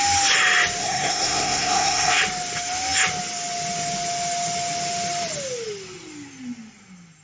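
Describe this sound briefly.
Ideal HVC20 1200-watt wet-and-dry vacuum cleaner running with a steady high motor whine and air rush, with a few short bursts of noise.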